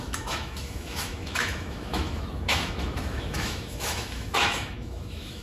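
Scattered light clicks, rustles and knocks of nylon ratchet straps and their metal hooks being handled around a dolly, with a sharper knock about four and a half seconds in.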